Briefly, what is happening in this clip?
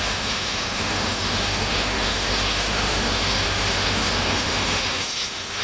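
Gas cutting torch hissing steadily as it burns through the metal lattice girders of a railway bridge, the noise dipping briefly a few times.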